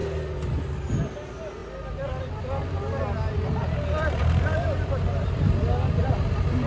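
Diesel tractor engine running hard under load, dragging a weighted disc harrow, then easing off at about a second and a half to a steadier, quieter run. Men's voices call out over the engine from about two and a half seconds in.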